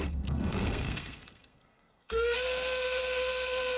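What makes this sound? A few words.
whistle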